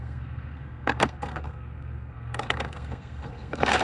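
Short plastic clicks and clatter of hands rummaging through a makeup case, then a denser rustle of handling near the end, over a steady low hum.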